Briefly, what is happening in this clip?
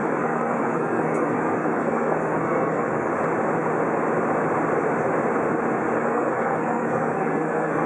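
Steady cabin noise inside an Airbus A320 in flight: an even rush of engine and airflow heard from a window seat over the wing, with a faint low steady hum under it.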